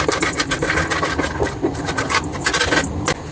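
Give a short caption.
Fork scratching and scraping as crumbly cheese filling is spread over thin yufka pastry sheets, with a few light clicks.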